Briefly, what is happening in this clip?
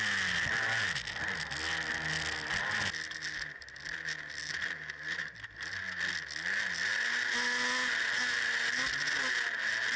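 Jet ski engine revving up and down as it is ridden.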